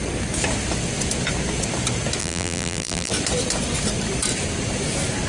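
Sharp clinks of cooking utensils knocking against a pot and plates, four in quick succession about two and a half seconds in and one more a second later, over a steady background hiss.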